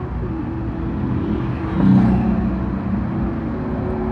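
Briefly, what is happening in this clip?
Road traffic heard from inside a car queued in slow traffic: engines running steadily.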